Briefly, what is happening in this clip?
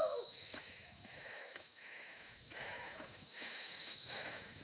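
Insects buzzing steadily in one high band.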